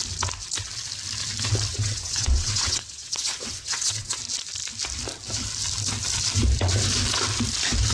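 Plastic bubble wrap crinkling and crackling as it is cut with scissors and pulled at by hand, with low bumps of handling under it. The sound cuts off suddenly near the end.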